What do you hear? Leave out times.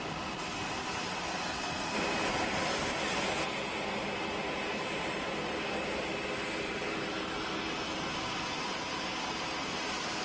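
Loud, steady whine and rush of an aircraft jet turbine running on the apron.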